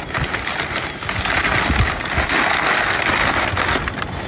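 Brown kraft packing paper crinkling and rustling as it is handled and pulled out of a cardboard shipping box.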